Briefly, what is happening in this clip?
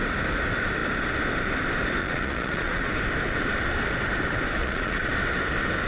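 Steady hiss of light rain and running river water.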